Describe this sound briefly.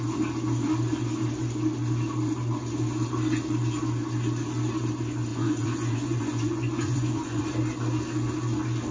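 TCL TWF75-P60 front-load inverter washing machine tumbling a wet bedding load, with water rushing and sloshing in the drum over a steady low hum.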